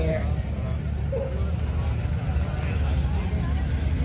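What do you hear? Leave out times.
Steady low engine rumble from a drag car near the starting line.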